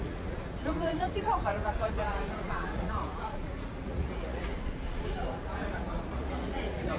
(binaural) making my way through the crowd packed on the tight streets of Monterosso. Passing by the many restaurants and cafes.
Monterosso Al Mare SP, Italy